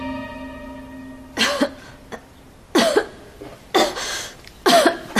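A woman coughing in a series of short fits, about seven coughs in all, some single and some in quick pairs, starting about one and a half seconds in.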